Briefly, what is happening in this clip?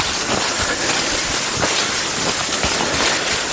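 Footsteps pushing through dense undergrowth: leaves rustling against legs and body, with dry leaves and twigs crackling and snapping underfoot in an irregular run of sharp clicks.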